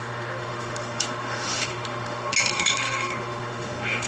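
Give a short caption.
Metal spoon clinking and scraping against a ceramic mug as mashed avocado is stirred and scooped.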